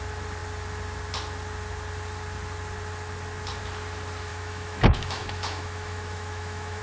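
Steady low electrical hum and hiss, with a couple of faint clicks and one loud thump about four and a half seconds in, followed by a few light clicks.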